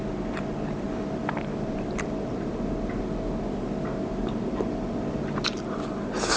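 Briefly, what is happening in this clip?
Light clicks of wooden chopsticks against ceramic dishes.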